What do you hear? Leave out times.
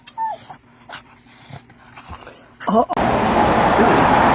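A dog whimpering faintly a few times in short pitch glides.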